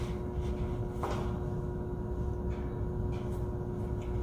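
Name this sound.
air filter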